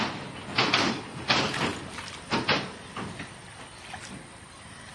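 A hand splashing and churning in shallow muddy water, several splashes over the first three seconds, then fainter sloshing.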